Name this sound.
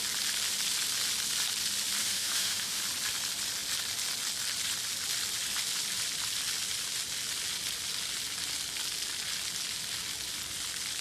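fountain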